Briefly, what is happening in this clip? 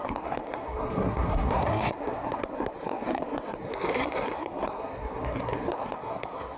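Aerial fireworks going off overhead.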